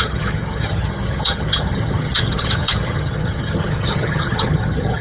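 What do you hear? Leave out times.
Engine of a 28 hp Massey Ferguson 6028 tractor running steadily at a distance, a low even hum, under a dozen or so irregular sharp ticks and taps close to the microphone.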